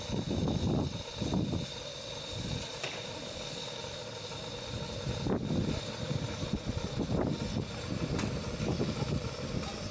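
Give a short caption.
Steady hiss and hum from a simmering 15-inch-gauge steam locomotive while it is turned on a hand-pushed turntable, with irregular low rumbles and clunks throughout.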